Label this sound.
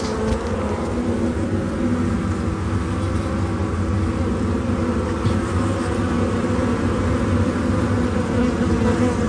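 honey bees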